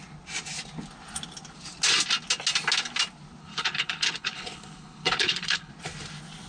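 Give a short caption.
Wooden spoon scraping oat granola mix out of a stainless steel mixing bowl and spreading it across a metal baking sheet, in a run of short scrapes with the odd knock of spoon on metal.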